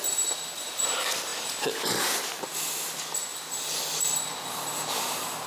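A small curly-coated dog breathing and sniffing through its nose, with one short, loud burst of breath about one and a half seconds in.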